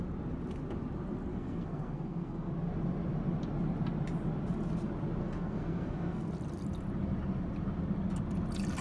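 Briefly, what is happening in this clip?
Steady low drone of a Boeing 777-300ER in cruise flight, airflow and engine noise heard from inside the lavatory.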